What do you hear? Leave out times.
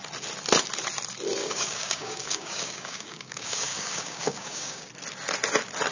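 Thin plastic mailer bag crinkling and rustling in irregular bursts, with tearing sounds, as it is cut open with a utility knife and the wrapped parcel is pulled out of it.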